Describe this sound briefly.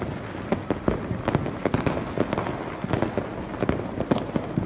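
Many firecrackers and fireworks going off at once.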